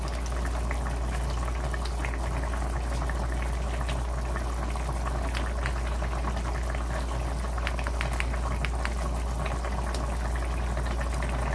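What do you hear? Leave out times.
Chicken in thick red chili sauce boiling in a metal pot, bubbling and popping steadily.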